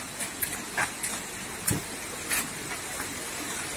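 Footsteps on a concrete bridge deck: a few irregular scuffs and taps of sandals over a steady background hiss.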